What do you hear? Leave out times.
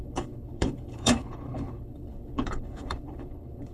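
Hands handling the wiring and sheet-metal ballast plate inside a recessed light fixture: irregular clicks, taps and rubbing of wires and metal, over a steady hum.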